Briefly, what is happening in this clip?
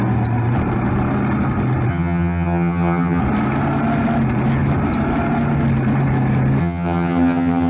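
Onboard sound of a restrictor micro sprint car's 600cc motorcycle engine running steadily in a pack of other micro sprints, their engine notes overlapping.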